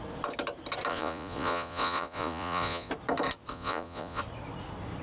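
Crescent wrench clicking and clinking against the power steering pressure hose fitting nut as it is tightened, a run of irregular metal clicks that stops about four seconds in.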